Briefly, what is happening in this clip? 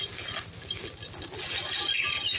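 Hands crumbling and crushing dry, gritty sand-cement chunks, the grains crunching and pattering down into a clay pot.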